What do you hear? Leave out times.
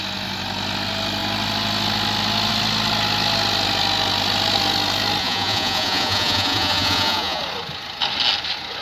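Massey Ferguson tractor's diesel engine working hard under load as it strains to pull a heavily loaded trolley.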